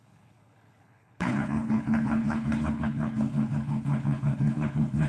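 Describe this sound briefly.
Six-wheel dump truck's diesel engine, first a low idle hum.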